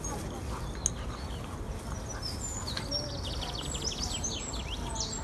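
A small songbird singing faintly over quiet outdoor background noise: a quick run of short high notes about two and a half seconds in, then a few louder falling notes.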